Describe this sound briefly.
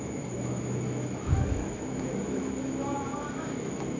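Steady high-pitched insect trill over a low background hum.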